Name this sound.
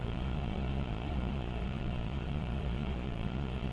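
car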